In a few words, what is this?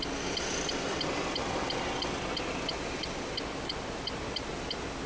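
turn signal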